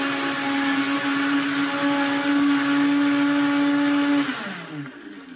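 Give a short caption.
High-speed countertop blender running, blending almonds and coconut meat with coconut water into a thick mix.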